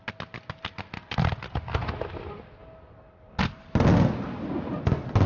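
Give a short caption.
Fireworks display: aerial shells bursting with heavy booms and crackle, and quick strings of sharp pops.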